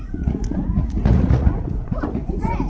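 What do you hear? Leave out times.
Aerial fireworks shells bursting.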